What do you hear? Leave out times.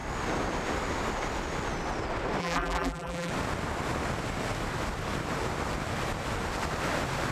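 Wind rushing over the microphone of the camera on a flying RC wing in gusty air, a steady dense rush.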